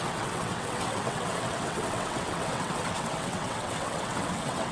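Water gushing out under a metal floodgate and rushing over a concrete channel: a steady, even rush of churning water.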